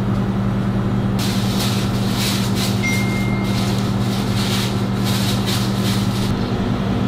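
Steady low electrical hum of kitchen equipment, with faint soft ticks and rustles as gloved hands set sugar pearls on a cake with tweezers. A brief faint beep comes about two and a half seconds in.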